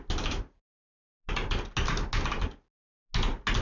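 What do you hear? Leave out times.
Typing on a computer keyboard: rapid keystrokes in four short runs, with silent gaps between them.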